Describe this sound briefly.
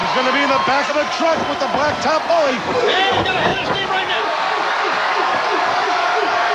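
Arena crowd noise with the thuds of wrestlers' bodies slamming onto the ring mat.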